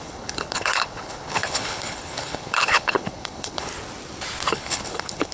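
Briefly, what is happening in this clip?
Small wood campfire crackling.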